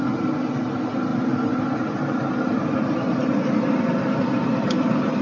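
Steady low mechanical hum of a fan or motor running, with a single sharp click about five seconds in as the tray is set down on the grill grate.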